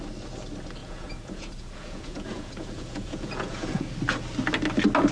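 A few light clicks and taps near the end, from the wire connectors of a refrigerator's defrost heaters being handled and plugged back together. A low steady hum runs underneath.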